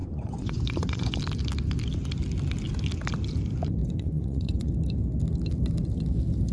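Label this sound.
sizzling butter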